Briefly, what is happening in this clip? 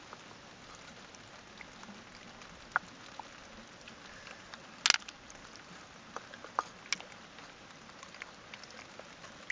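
Scattered small clicks and taps of close handling.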